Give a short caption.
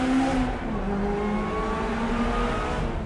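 Supercharged Lotus Exige engine, breathing through a DMC aftermarket exhaust header, pulling hard.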